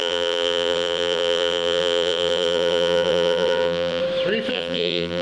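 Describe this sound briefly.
Vertical milling machine spindle running with a steady whine.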